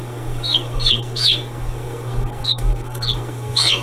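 Rhode Island Red/ISA Brown chick, about two and a half days old, peeping while held in the hand: about six short, high peeps in irregular clusters.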